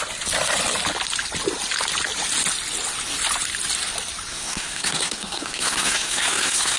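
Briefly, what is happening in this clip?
Water splashing and sloshing: fish thrashing in a drawn-in seine net in shallow pond water, with many small irregular splashes.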